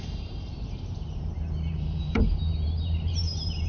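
A single sharp snap about two and a half seconds in, over a steady low hum, with faint high bird-like chirps near the end.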